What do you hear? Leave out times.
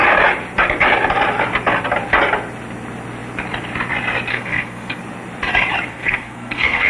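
Hard objects clinking, clattering and scraping in irregular bursts, like stones and metal being handled and set down.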